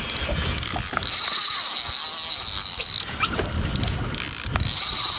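Islander mooching reel's clicker ratcheting in a rapid steady buzz as the spool spins with a hooked chinook salmon on the line, cutting out a few times for moments near the middle.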